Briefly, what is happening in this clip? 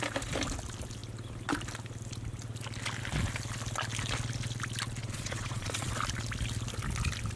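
Hands squelching and scooping through wet mud and muddy water. Irregular small splashes, slaps and trickling drips come through it.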